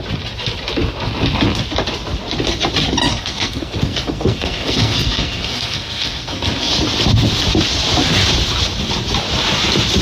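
Labrador puppies' paws and claws pattering and clicking irregularly on a painted wooden porch floor. A short high squeak comes about two and a half seconds in, and a single heavier thump about seven seconds in.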